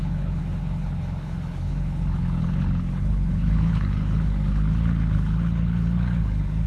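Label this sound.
car engine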